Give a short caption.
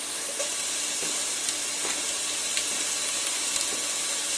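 Sliced onions and butter sizzling steadily as they sauté in a skillet, softening toward translucent.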